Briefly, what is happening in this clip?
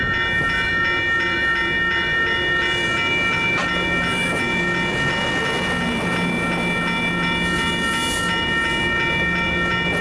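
MBTA commuter train passing close by at a grade crossing: bilevel coaches rumbling and clacking over the rails while the crossing's warning bell rings steadily.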